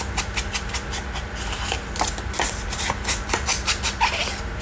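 Paper edge being inked with a hand-held ink blending tool: faint, quick, irregular scratchy swipes and taps of the tool on the paper, several a second.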